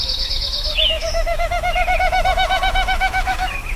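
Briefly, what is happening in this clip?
Birds chirping and calling over a low steady rumble.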